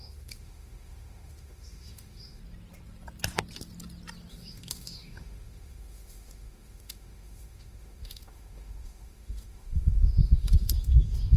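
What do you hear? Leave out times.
Small birds chirping, with scattered sharp clicks and crackles as a giraffe strips and chews thorny acacia twigs, over a low steady hum.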